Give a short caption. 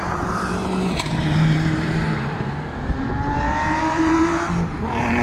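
Rally car engines revving hard, pitch rising and falling through gear changes and lifts, with tyres squealing and scrubbing as the cars slide. Several cars are heard in turn.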